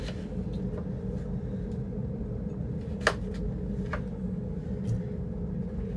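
Kitchen knife cutting potatoes on a plastic chopping board: a few scattered sharp knocks, the loudest about two and a half seconds in, over a steady low background hum.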